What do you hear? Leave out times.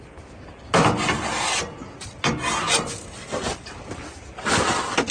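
A wooden-handled utensil scraping snow around inside a skillet to scour the pan clean, in several rasping strokes.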